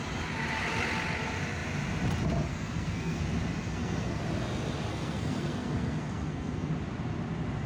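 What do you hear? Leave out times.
Steady engine and road rumble inside a Suzuki Mehran's cabin while it drives along, from its small three-cylinder engine.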